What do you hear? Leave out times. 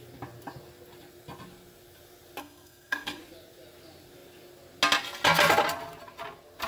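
Chopped vegetables tapped and scraped off a cutting board into a nonstick skillet, a run of light scattered clicks and taps.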